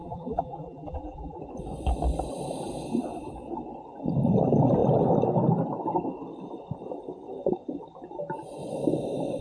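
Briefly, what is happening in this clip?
Scuba divers breathing underwater.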